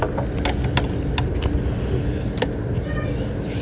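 Scattered light plastic clicks and taps as Lego pieces are handled: a Lego Friends mini-doll being lifted out of the kitchen set and stood back on its studs.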